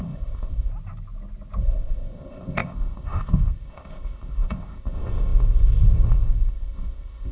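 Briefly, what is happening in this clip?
Low, uneven rumble aboard a small fishing boat on the water.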